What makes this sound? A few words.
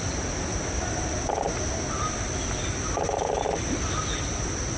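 animal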